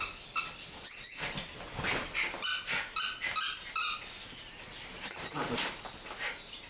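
A dog's squeaky toy squeaking repeatedly as the dogs chew and tug at it: short high squeaks, often in quick pairs as it is squeezed and let go, with some scuffling in between.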